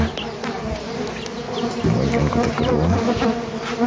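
Stingless bees buzzing close around an opened wooden stacked-box hive, their buzz wavering as they fly past, louder in the second half. A few sharp knocks come from the wooden box being handled.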